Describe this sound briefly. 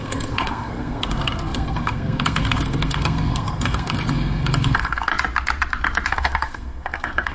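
Fast typing on an MK870 custom mechanical keyboard: a dense run of key clacks with a few brief pauses between bursts.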